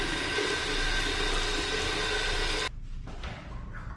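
Loud rush of running water in a small tiled restroom, with a few steady whistling tones in it, cutting off suddenly about three seconds in. Then come quieter handling sounds and a sharp knock near the end as the restroom door swings open.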